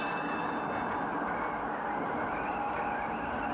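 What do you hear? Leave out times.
Tram running along the rails, heard from the driver's cab.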